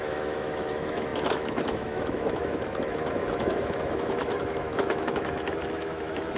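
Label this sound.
vehicle engine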